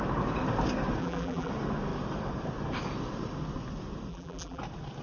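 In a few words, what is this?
car engine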